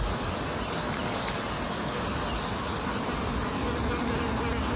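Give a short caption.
Crickets chirring steadily in a continuous high-pitched drone.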